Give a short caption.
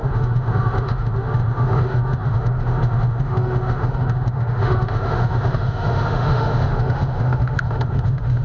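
Steady, loud low rumble of wind buffeting the microphone as a bicycle is ridden in a cyclocross race, with scattered sharp clicks and rattles.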